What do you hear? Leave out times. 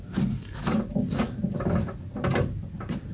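Hands working a car door speaker and its 3D-printed plastic adapter ring while threading a bolt.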